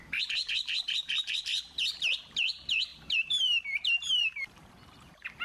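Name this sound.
songbird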